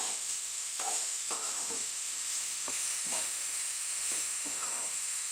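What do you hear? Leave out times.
Chopped banana flower sizzling in hot oil in a steel pan on a gas stove, a steady high hiss.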